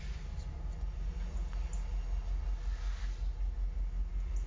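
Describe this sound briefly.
Low steady rumble of an approaching diesel freight locomotive, a CSX CW44AC, with faint short high chirps repeating above it.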